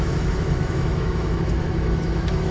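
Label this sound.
motor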